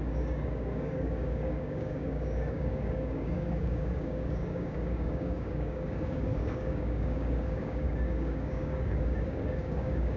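Las Vegas Monorail car running between stations, heard from inside the cabin: a steady deep rumble with a constant hum over it.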